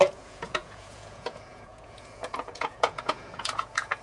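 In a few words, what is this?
cream cup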